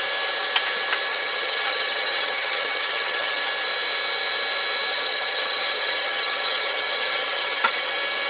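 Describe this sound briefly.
Dense, steady chorus of tropical rainforest insects at night, many high, even trills layered together. A few soft clicks and knocks of things being handled come through it.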